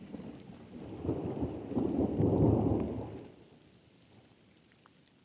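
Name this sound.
thunder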